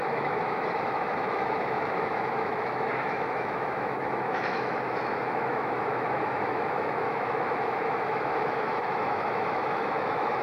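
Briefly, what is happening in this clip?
Diesel locomotive engine running steadily under load as the locomotive moves slowly past, its power notched up enough to throw out thick black exhaust smoke.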